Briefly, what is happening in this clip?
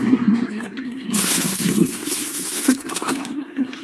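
A clear plastic bag being handled, crinkling and rustling in irregular bursts.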